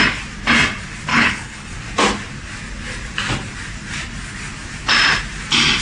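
Blue whiteboard eraser wiped over a whiteboard in back-and-forth strokes, each a short scrubbing swish. Four strokes, a pause of about two seconds, then louder strokes near the end.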